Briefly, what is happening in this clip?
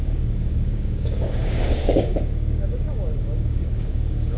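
Nissan Xterra's engine running at a steady low drone as the truck crawls slowly over a rocky creek bed.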